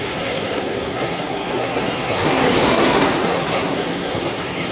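Ocean surf breaking and washing up the sand, a steady rush with one wave swelling louder about halfway through.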